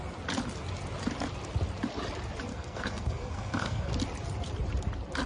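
Fish being picked out of a nylon cast net on a pebble beach: scattered clicks and light taps of pebbles shifting and fish dropping, over a low steady rumble.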